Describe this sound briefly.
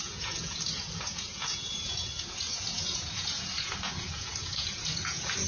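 Batter-coated chicken strips deep-frying in hot oil in a kadhai: a steady sizzling hiss dotted with constant small crackles and pops.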